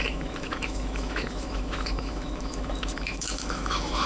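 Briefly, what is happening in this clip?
Chewing and biting of a cheese quesadilla up close to the microphone: soft wet mouth clicks and occasional crunches of tortilla.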